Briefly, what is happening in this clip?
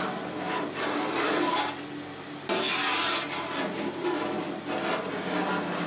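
Kitchen knife cutting soft renneted cheese curd into cubes in a stainless steel pan, its blade scraping along the steel in a series of strokes with short pauses between them.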